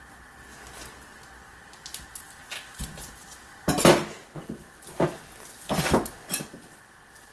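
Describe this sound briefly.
Scattered knocks and clinks on a stainless steel draining board as a rabbit carcass and a kitchen knife are handled on it during skinning.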